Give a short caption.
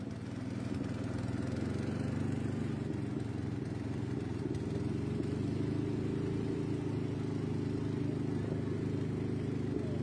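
Small boat engine running steadily at an even pitch, heard from on board while moving through floodwater.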